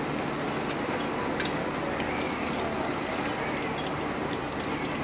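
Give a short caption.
Steady hissing noise with a low hum from a passenger train at a station platform, with occasional light clicks and faint distant voices.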